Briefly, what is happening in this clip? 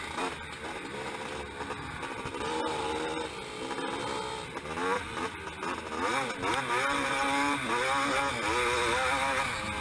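Motocross dirt bike engine heard from the rider's own bike, revving up and dropping back again and again as it accelerates and shifts round the track.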